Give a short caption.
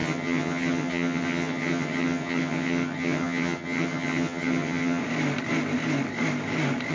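Electric mixer-grinder running steadily at speed, its stainless-steel jar blending avocado into a thick purée for juice.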